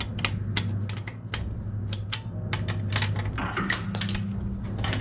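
Irregular clicks and clacks of hands working audio equipment, switches and knobs on a mixing console, over a steady low electrical hum.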